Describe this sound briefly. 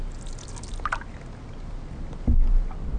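Canoe paddling: the paddle dipping and splashing with drips and small knocks, and two low thumps.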